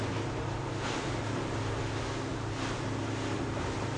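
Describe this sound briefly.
Boat engine running steadily under way, with a rush of wind and water.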